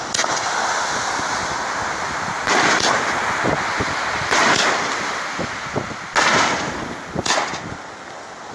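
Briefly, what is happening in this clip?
Consumer canister firework shells, color and salute shells, going off one after another.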